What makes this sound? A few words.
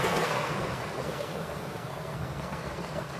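sea waves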